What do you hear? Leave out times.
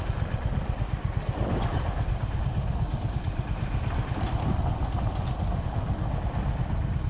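Motorcycle engine running steadily while riding, heard from the bike, with a fast even pulsing low down.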